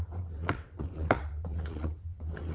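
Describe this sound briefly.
Irregular light taps and clicks of small craft materials and tools being handled on a tabletop, a few louder knocks among them, over a steady low hum.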